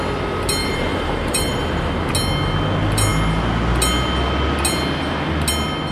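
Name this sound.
crossing bell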